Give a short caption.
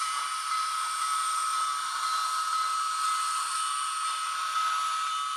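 ESU LokSound sound decoder in a Kato N scale Union Pacific FEF steam locomotive, played through the model's small speaker.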